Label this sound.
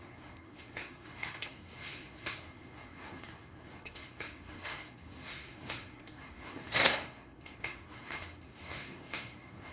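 knocking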